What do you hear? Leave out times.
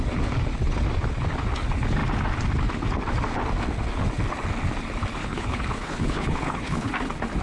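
Wind buffeting the microphone of a mountain bike's onboard camera on a fast dirt-trail descent, mixed with the rumble of knobby tyres on dirt and knocks as the bike hits bumps.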